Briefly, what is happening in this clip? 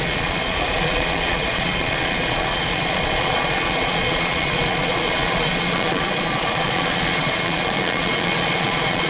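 Airliner jet engines running steadily: a loud roar with a high, steady whine over it.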